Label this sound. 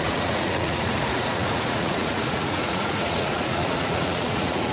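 stream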